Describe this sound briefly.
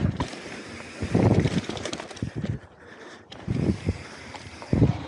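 Mountain bike rolling fast down a dirt trail: irregular thumps as the tyres and suspension hit bumps, with clicks and rattles from the bike over steady wind noise on the microphone.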